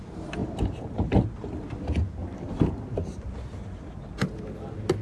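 A few sharp clicks and knocks from a hand handling a 1/8-scale RC crawler truck's plastic body and chassis, over a low steady hum.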